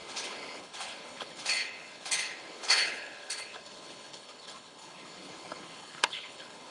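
Horse hoofbeats on dry, dusty pasture ground, about two strikes a second for the first few seconds, then quieter. A single sharp click a little past halfway through.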